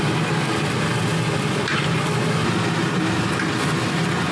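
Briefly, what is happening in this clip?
Food sizzling as it cooks, with scattered light clicks and clinks of metal utensils over a steady low hum.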